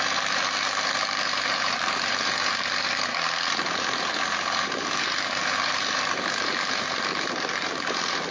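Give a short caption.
International Harvester farm tractor's engine running hard under full load as it drags a weight-transfer pulling sled, its pitch sagging slightly late on.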